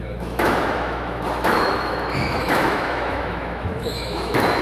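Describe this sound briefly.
Squash rally.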